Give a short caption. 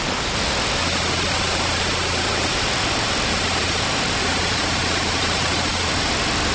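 A single continuous 8772 Hz sine-wave test tone: one steady, high-pitched pure tone that holds without change.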